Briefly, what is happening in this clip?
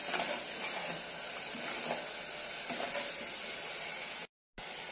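Tomato paste frying in oil in a clay pot, a steady sizzling hiss, with a steel spoon stirring and scraping against the pot. The paste is being sautéed until its raw smell is gone.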